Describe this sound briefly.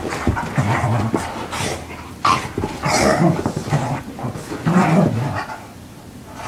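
Small dog growling in irregular bursts while rolling and rubbing itself over the carpet, in a post-bath frenzy, with scuffing against the carpet between growls.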